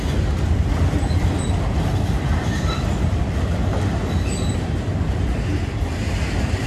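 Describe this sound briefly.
Freight cars of a long manifest train rolling past: a steady low rumble of wheels on rail, with short high wheel squeals now and then.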